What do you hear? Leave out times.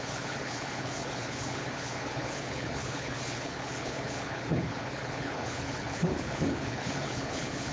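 Steady machine hum and hiss, with a few scattered short knocks and thuds from a knife and a pork side being cut and shifted on a metal table.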